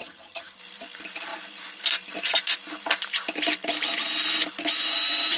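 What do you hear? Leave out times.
Steel clamping-device parts and socket cap screws being handled on a steel grid plate: scattered metallic clicks and clinks as screws are removed and a hex key turns them.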